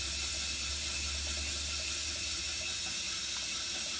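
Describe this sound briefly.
Steady hiss from a gas-fired 1-inch-scale Minnie live-steam traction engine with steam up.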